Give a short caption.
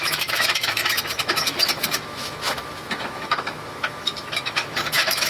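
Scraping and clattering of hand work at the rear of an old electric golf cart, as a floor jack is set under it and pumped.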